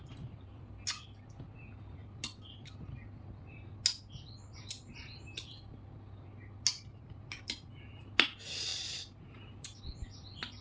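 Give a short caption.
Close-up eating sounds of a person spooning up and eating yogurt.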